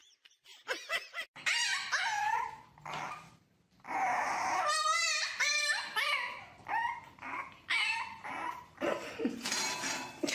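French bulldog puppy whining and yipping: a run of short high cries starting about one and a half seconds in, with a wavering whine about four and a half seconds in.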